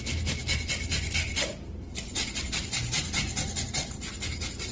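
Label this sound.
fish scaling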